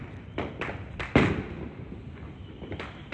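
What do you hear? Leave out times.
Many fireworks going off at once, heard from a distance.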